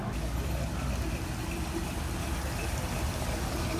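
A vehicle engine idling, a steady low rumble.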